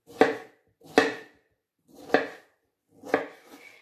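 Kitchen knife cutting a raw potato into cubes on a bamboo cutting board: four separate chops about a second apart, the blade knocking through onto the board each time, with a lighter one near the end.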